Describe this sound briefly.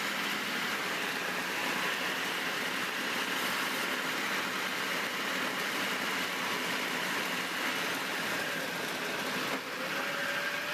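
Steady drivetrain and road noise from beneath a moving 2004 Chevrolet Silverado 2500HD, picked up at the spinning front driveshaft and transfer case, with a faint whine that drifts up and down in pitch as the road speed changes.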